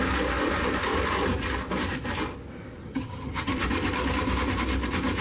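Stiff bristle brush scrubbed back and forth over a leaded stained-glass panel, polishing the freshly cemented piece, in quick repeated strokes with a short pause about halfway through.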